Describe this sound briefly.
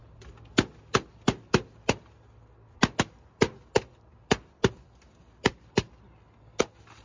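Latex party balloons popped one after another.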